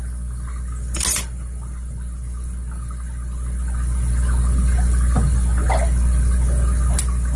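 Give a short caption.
A lock pick and tension wrench working an ABUS 72/40 padlock: scattered small metallic clicks.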